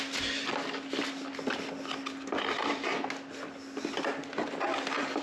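Hard plastic knocking and clicking as a center support bar is pressed down and snapped into the clips on a 2020 Mustang GT's removed front bumper and grille, in scattered short strokes over a faint steady hum.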